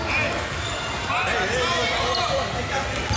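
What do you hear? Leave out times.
A basketball bouncing on a gym floor, with many overlapping voices of players and spectators echoing around a large gymnasium.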